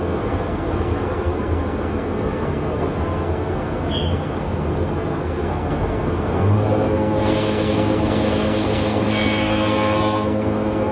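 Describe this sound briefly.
Bag-type workshop dust extractor running steadily.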